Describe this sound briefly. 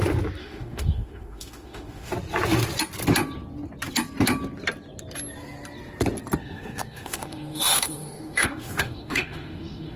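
Scattered metal clicks and knocks as tools and a socket are handled on a bench vise.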